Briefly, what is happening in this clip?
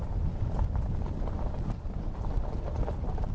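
Car driving on a gravel road: steady rumble of tyres over loose gravel, with a stream of small stone clicks and crunches. A deep wind rumble on the microphone runs under it.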